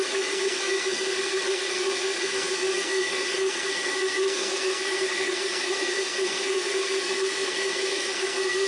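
Countertop blender with a glass jar running steadily, churning waste vegetable oil as methoxide is added to make biodiesel. A steady motor hum with a thin, high whine above it.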